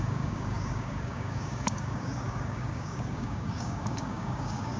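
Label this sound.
animal call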